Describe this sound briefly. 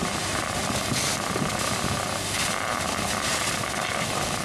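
Wilesco D24 toy steam engine's boiler hissing and sizzling steadily while under steam pressure.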